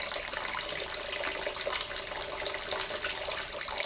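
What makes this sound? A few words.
pouring liquid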